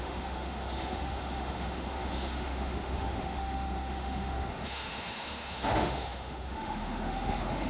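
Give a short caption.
Mack MR front-loader garbage truck's diesel engine running as it creeps up to a dumpster.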